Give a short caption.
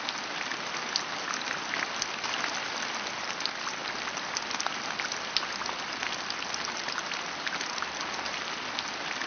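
Heavy rain falling steadily, with a dense patter of sharp drop ticks close by.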